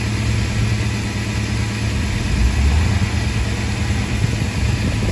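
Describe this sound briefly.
1999 Toyota Tacoma's 16-valve four-cylinder engine idling steadily.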